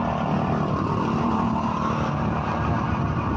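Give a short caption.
Steady running of a motor vehicle that the recording phone rides on.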